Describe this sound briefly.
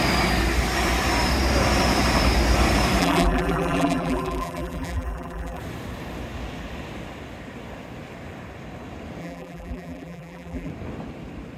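GWR Hitachi Intercity Express Train passing close by at speed.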